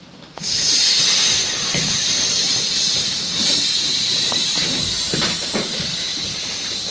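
Saxophone blown as an unpitched airy hiss, an extended technique in free improvisation, starting about half a second in and held steadily, with a few light taps underneath.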